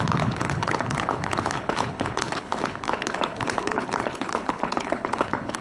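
A large crowd applauding: a dense patter of handclaps that thins out and fades as the applause dies down near the end.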